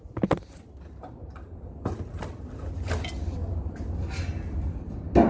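Hand-work clatter: a few sharp clicks and light knocks, then a low steady hum that comes in about one and a half seconds in. Near the end comes a loud knock with a brief metallic ring.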